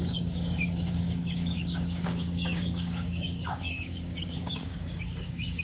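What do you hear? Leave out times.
Young chickens giving many short, soft peeps and clucks over a steady low hum.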